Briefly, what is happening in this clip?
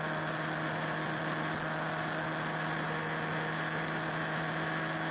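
Motorcycle engine running at a steady cruising speed on the highway, a constant even drone under steady wind and road noise.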